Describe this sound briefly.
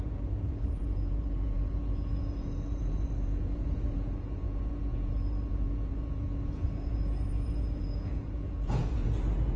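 Kawasaki–CRRC Sifang C151B metro train heard from inside the car: a steady rumble with a steady hum, and a few faint short high squeals.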